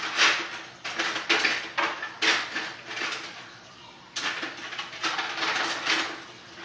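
Kitchen utensils and containers being handled and rummaged through, a series of irregular clattering and rustling sounds, over a faint steady hum.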